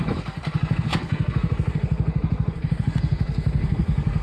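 Motorcycle engine running at low speed, its exhaust giving a fast, even low putter. There is a single sharp click about a second in.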